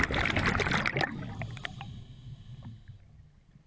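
A scuba diver's exhaled air bubbles from the regulator rushing up past the camera underwater: a loud burst of bubbling for about the first second and a half, trailing off into fainter gurgling bubbles.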